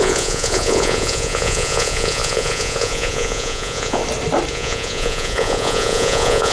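Taro pieces sizzling in hot oil in a pressure cooker pot. The sizzle starts suddenly as they drop in, and a spatula knocks against the metal as they are stirred.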